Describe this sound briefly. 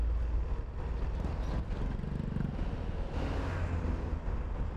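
Wind buffeting the microphone and road noise from an automatic scooter riding along a highway.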